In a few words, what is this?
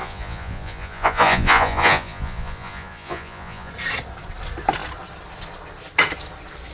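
hand plane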